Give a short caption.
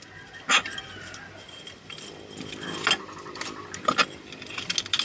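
Greater coucal pecking at a snail shell held under its foot, its beak striking the shell and the wooden floor in a run of sharp, irregular clicks and clatters.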